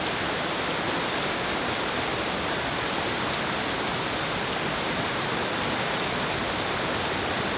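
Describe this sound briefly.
River rapids rushing: turbulent whitewater pouring over rocks in a steady, even rush of flowing water.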